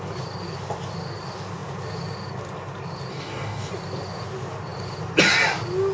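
A single person's cough about five seconds in, with a faint high chirp repeating about once a second throughout.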